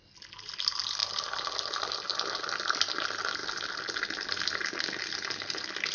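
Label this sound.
pouring tea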